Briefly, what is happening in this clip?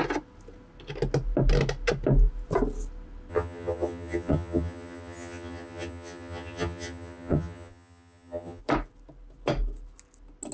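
Close-up work on a refinished wooden rifle stock and handguard on a wooden table: a paint brush brushing finish onto the wood, soft rubbing, and many sharp taps and knocks as the wooden parts are handled and set down.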